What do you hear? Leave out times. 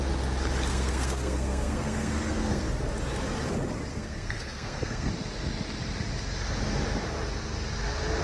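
Ski-Doo Skandic 900 ACE snowmobile's three-cylinder four-stroke engine running under way, its pitch rising and falling with the throttle.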